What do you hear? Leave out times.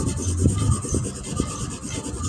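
Coloured pencil shading on drawing paper.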